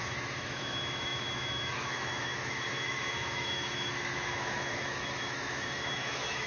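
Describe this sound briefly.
Leaf blower running steadily, blowing corn dust and residue off a combine.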